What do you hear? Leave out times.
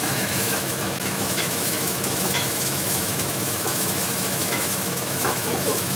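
Broccoli sizzling in a hot frying pan as it is stirred and tossed with two wooden spatulas: a steady frying hiss with occasional light clacks of wood against the pan.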